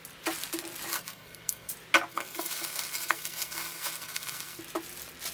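Clear plastic poly bag crinkling and rustling as it is opened and a folded T-shirt is slid out. Scattered sharp crackles at first, then a denser run of crinkling from about halfway that stops just before the end.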